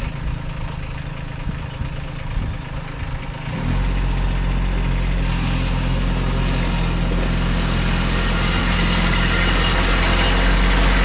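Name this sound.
tractor engine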